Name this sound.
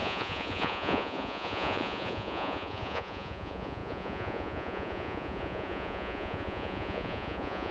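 water splash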